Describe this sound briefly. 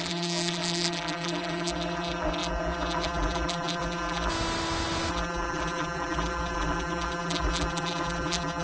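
Electric motor and pusher propeller of an FX-61 Phantom flying wing heard from the onboard camera.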